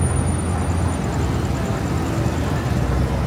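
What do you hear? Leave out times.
Outdoor urban street ambience: a steady low rumble with a faint, fast, even high ticking running through it.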